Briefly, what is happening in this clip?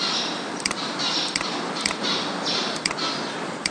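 Computer mouse clicking.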